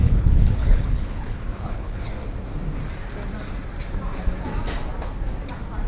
Wu Fu Nong, Shanghai - In the alley
Shopping street sounds, The crowd, Mall pedestrian zone, Walking into the alley, Binaural recording, Zoom H6+ Soundman OKM II